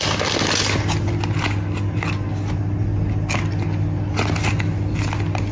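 Cardboard medicine boxes and foil blister packs being handled and shuffled in a plastic basket: a burst of rustling and clatter in the first second, then scattered light clicks and taps. A low steady hum runs underneath.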